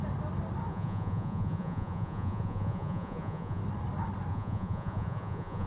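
A steady low rumble under short, repeated trains of rapid, high chirps from insects, a few pulse-trains every second or two.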